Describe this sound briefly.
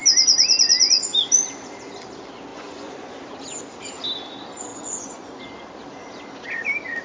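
Blue tits and sparrows calling and chirping.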